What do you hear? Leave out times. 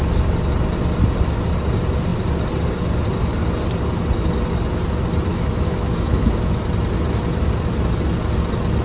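Cabin sound of a Scania K280UB city bus: its rear-mounted Scania DC9 five-cylinder diesel running with a steady low rumble.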